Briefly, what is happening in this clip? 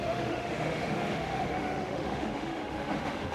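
Stockholm metro C6 car running underground as it pulls away.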